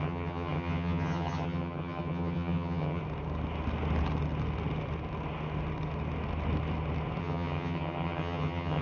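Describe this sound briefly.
A vehicle engine running with a steady low hum while moving, under road and wind noise.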